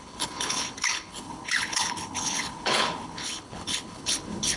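Back cap being threaded by hand onto a .22 suppressor tube: soft metal-on-metal handling with a few sharp clicks, the loudest about a second in and around two and three seconds.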